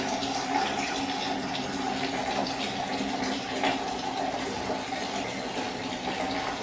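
Water running steadily from a tap in a small tiled bathroom, with one brief knock about three and a half seconds in.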